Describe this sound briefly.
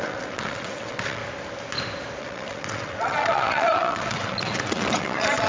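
Basketball game in a gym: a ball bouncing on the court in sharp repeated knocks, with players and spectators calling out.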